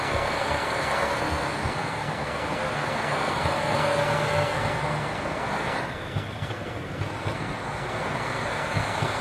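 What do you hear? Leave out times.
JR Hokkaido diesel train running.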